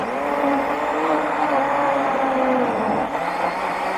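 Electric countertop blender running, blending red dragon fruit with fresh and condensed milk. The motor starts abruptly and its hum drops in pitch about three seconds in.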